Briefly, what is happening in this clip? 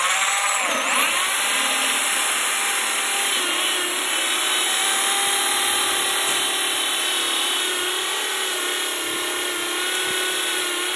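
Electric drill with a hole saw cutting a conduit hole through a wooden switch box.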